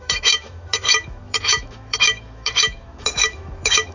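Slip-joint pliers striking the edge of a freshly torch-cut steel strip to knock off the slag: a quick run of sharp metallic clinks, about three a second and often in pairs, each ringing briefly. Slag that knocks off this easily is the sign of a clean cut.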